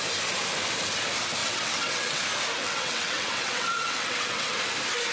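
Loaded coal hopper cars rolling past at trackside: a steady rumble and rattle of steel wheels on the rail.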